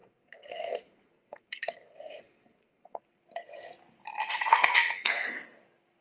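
Close-miked mouth sounds of drinking water from a glass: a series of short gulps and swallows, then a longer, louder sound in the last second and a half.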